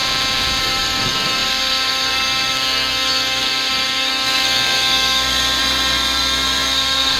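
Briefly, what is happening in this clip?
Thunder Tiger Raptor 50 Titan RC helicopter's nitro glow engine and rotors in flight, heard close up from a camera mounted on the helicopter: a loud, steady, high-pitched whine with many overtones.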